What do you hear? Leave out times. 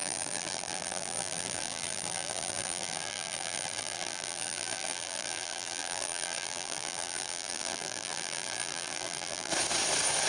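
Turboshaft helicopters running close by, a Bell UH-1D and a Eurocopter EC 135: loud, steady rotor and turbine noise.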